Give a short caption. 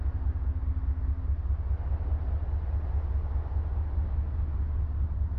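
Diesel freight locomotives running as they pull a train slowly through the yard: a steady, heavy low rumble with faint engine tones above it.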